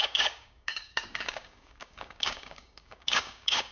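Irregular light metallic clinks and knocks from tools or hardware being handled and set down, about a dozen short taps.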